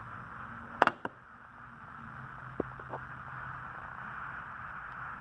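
A tint sample plate being handled and set into a solar transmission meter: one sharp knock about half a second in, then a couple of faint ticks. Under it runs a steady low hiss and hum of room noise.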